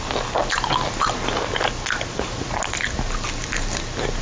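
Close-miked chewing of crispy fried chicken: irregular crunches and wet mouth clicks.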